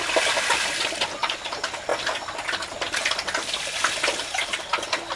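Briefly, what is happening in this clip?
Night chorus of tropical insects and frogs, a dense rapid clicking and chirping.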